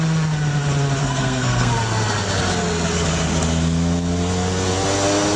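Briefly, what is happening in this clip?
Small two-stroke engines of gas Go-ped scooters running at speed, a steady buzz with more than one engine note overlapping.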